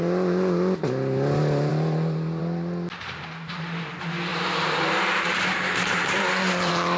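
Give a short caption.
Rally cars at full throttle on a special stage, their engines revving high and climbing through the gears, with the pitch dropping at each shift.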